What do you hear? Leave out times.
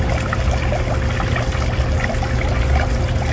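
Water trickling and splashing steadily from a small spout beside a decorative water wheel into a basin. Under it there is a low rumble and a steady faint tone.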